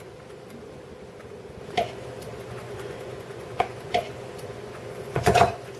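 A metal spoon clinking against a ceramic mixing bowl and a mayonnaise jar while mayonnaise is scooped into a vegetable mixture: about five short sharp clinks, the loudest a quick cluster about five seconds in. A faint steady hum runs underneath.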